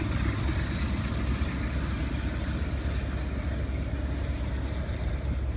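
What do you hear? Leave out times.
A Class 47 diesel locomotive's twelve-cylinder Sulzer engine runs with a steady, heavy drone as the train rolls slowly past, with a few clanks of wheels and couplings.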